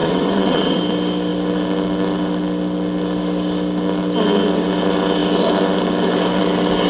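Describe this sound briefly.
1964 Star-Lite FM-W200 vacuum tube radio playing on AM after its alignment, giving a steady hum with a hiss of static while the broadcast voice is faint or absent.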